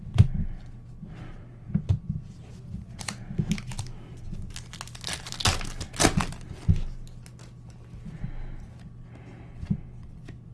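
An Upper Deck Series 1 hockey card pack's foil wrapper being torn open and crinkled, among light clicks of cards being handled; the loudest tearing comes about five to six seconds in.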